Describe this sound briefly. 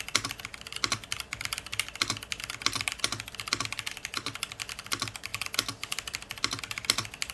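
Fast typing on a Novelkeys NK87 Entry Edition mechanical keyboard with Kailh Pro Purple tactile switches, a rapid run of keystrokes.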